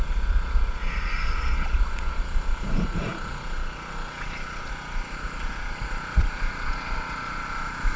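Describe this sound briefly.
Indistinct voices from people on the boats over a steady hum and low rumbling water and wind noise at the waterline.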